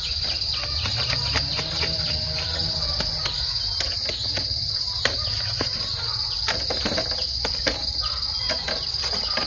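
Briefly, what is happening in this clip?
Insects chirring in a steady high-pitched drone, with scattered sharp clicks and knocks.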